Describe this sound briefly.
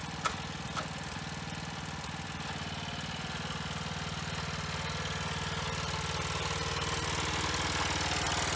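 Robin 6 hp single-cylinder engine on an ST41 walk-behind tiller running steadily while the machine is driven along.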